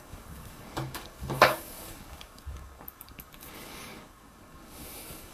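Light handling noise of a screwdriver and motherboard screws being picked up: a few short knocks and scattered small clicks, the clearest knock just before 1.5 seconds in.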